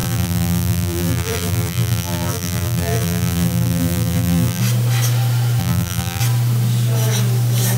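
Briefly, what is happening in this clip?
Pencil scratching across drawing paper in many short strokes, over a steady low hum.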